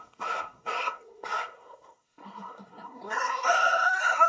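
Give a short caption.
Rooster crowing close by: a run of four short calls falling in pitch.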